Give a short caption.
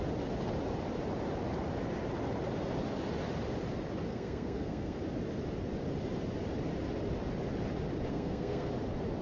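Ocean surf breaking over rocks and washing up a sandy beach: a steady deep rumble.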